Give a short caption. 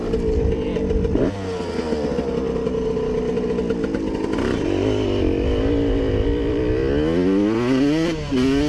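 1992 Honda CR125's 125 cc two-stroke single-cylinder engine running as the dirt bike is ridden.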